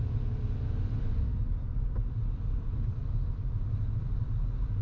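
Steady low road and engine rumble heard inside a moving car, with a faint engine hum that fades about a second in.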